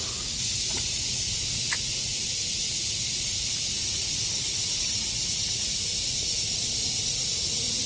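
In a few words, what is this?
insects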